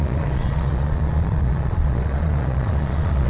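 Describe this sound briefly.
Motorbike ride: steady engine and road rumble with wind buffeting the microphone.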